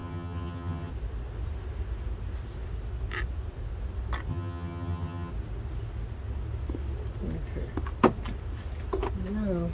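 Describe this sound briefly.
Scattered sharp metal clicks and taps of hand tools and bolts being handled during engine-bay work, over a steady low rumble.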